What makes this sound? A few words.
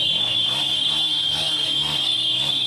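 vehicle horn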